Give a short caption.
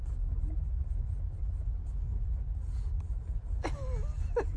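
A steady low rumble.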